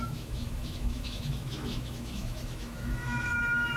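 A cat meowing faintly: one drawn-out, even-pitched meow near the end, with the tail of another just as the clip begins, and faint soft ticks in between.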